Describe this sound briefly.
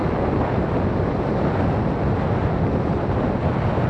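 Airflow rushing over the microphone of a camera mounted on a Phoenix 1600 RC glider in flight: a steady, loud noise with no motor tone.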